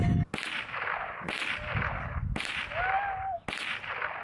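Handgun firing about five shots, roughly one a second, each sharp crack trailing off in a short echo.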